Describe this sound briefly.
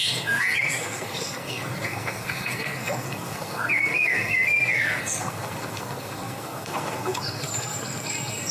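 Wild songbirds singing in repeated short phrases.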